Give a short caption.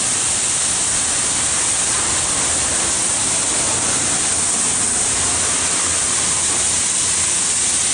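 High-pressure water spraying from a self-serve car wash wand onto a fire truck's body: a steady hiss over a low hum.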